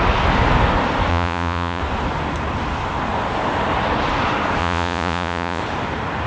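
Steady, even rush of vehicle noise, with no horn or other distinct tone.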